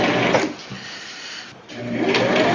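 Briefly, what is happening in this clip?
Electric domestic sewing machine stitching denim jeans.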